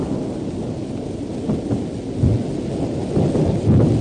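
Continuous low rumble with crackle on an old film soundtrack, swelling louder about two and a half seconds in and again about four seconds in.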